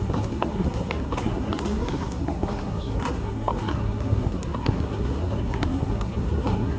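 Footsteps on a walking trail, heard as irregular short clicks, with a few faint short chirps and a steady low hum underneath.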